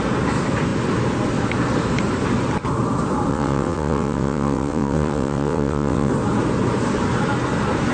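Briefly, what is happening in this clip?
Twin turbofan engines of an Embraer KC-390 military transport running steadily as it taxis.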